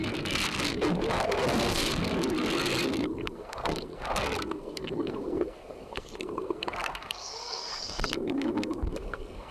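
Rushing, bubbling water from a pool's artificial rapids, heard with the microphone underwater. It is loud and churning for about the first three seconds, then quieter with uneven surges and splashes.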